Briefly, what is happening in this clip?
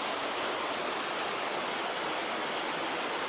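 Whitewater of a mountain stream pouring over boulders in a small waterfall: a loud, steady rush of water that does not change.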